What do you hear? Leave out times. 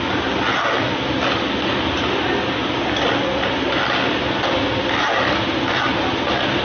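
Soaked moong dal deep-frying in hot oil inside a wire-mesh strainer: a steady sizzle.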